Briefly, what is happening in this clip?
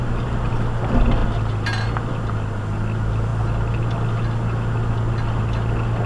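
Toyota 4x4 driving slowly over a rocky trail: a steady low engine drone.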